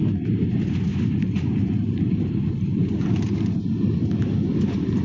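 Steady low rumble of an airliner's engines and airflow, heard inside the passenger cabin.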